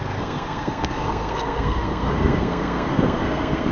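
Motor scooter riding along at low speed: its small engine running steadily under a low rumble of road and wind noise.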